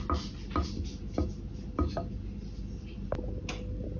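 Wooden spoon stirring thick crushed tomatoes in a slow-cooker crock, knocking lightly against the crock about eight times at irregular intervals.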